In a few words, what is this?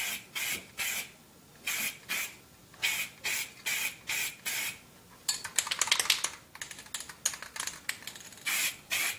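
sandpaper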